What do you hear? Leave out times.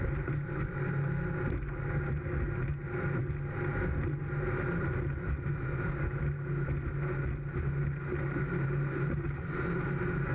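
Performance speedboat under way at high speed, its engine running steadily at an unchanging pitch over the rush of water and wind.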